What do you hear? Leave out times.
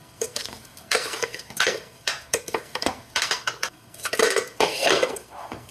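Irregular knocks, clinks and scrapes as a plastic food processor bowl and its blade are tapped and scraped against a glass mixing bowl, tipping out crushed Oreo crumbs.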